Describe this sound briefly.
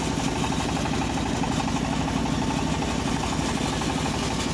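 Homemade engine-driven band sawmill running steadily while sawing an acacia log.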